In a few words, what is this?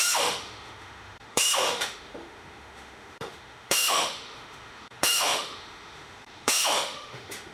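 air drill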